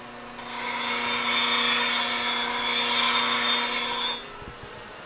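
Wood lathe, a gouge cutting a spinning wooden bowl: a steady cutting sound with high ringing tones, lasting about four seconds and stopping suddenly.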